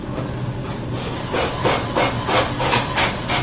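A quick run of soft rubbing strokes, about six a second, starting about a second in.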